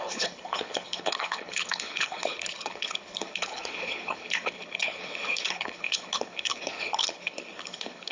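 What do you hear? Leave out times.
Close-miked chewing of raw rockfish sashimi, with a steady run of small mouth clicks throughout.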